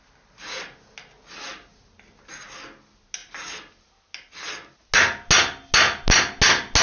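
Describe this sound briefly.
Hammer blows on a steel punch driving out the rivets of a butcher's axe held in a bench vise: two quick runs of sharp, ringing metal strikes.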